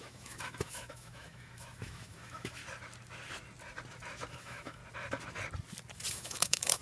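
A puppy panting steadily, with sharp scuffs and clicks in the last second or so.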